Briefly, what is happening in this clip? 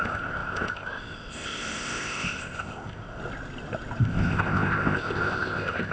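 Scuba diver breathing through a regulator underwater.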